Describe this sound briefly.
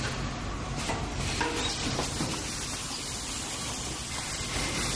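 Corrugated paper baking cup tray forming machine running: a steady hissing noise with a low hum underneath and a few faint knocks.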